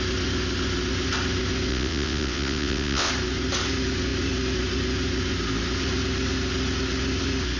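BMW S1000RR's inline-four engine running steadily at a low, even speed with the transmission in gear and the rear wheel spinning on a stand, warming the oil before it is drained. The note shifts slightly near the end.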